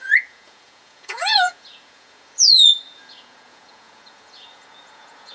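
African grey parrot whistling and chirping: two short chirps, then a quick warbling whistle, then a loud whistle sliding down in pitch about two and a half seconds in.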